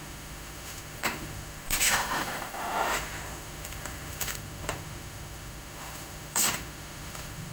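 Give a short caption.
Metal ladle clinking and scraping against a wok while stirring a boiling broth of vegetables and shrimp. There are several sharp clinks.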